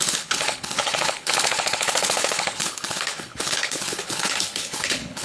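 Airsoft guns firing on full auto in repeated bursts of rapid, evenly spaced shots, the longest burst running about a second and a half near the middle.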